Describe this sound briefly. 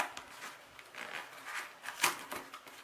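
Scissors snipping and scraping at packing tape and cardboard on a shipping box, mixed with the box being handled and turned.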